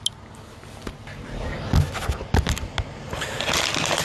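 Handling noises: a few separate sharp clicks and knocks, then a burst of crackling near the end, as a plastic bag of hemp flower is picked up and handled.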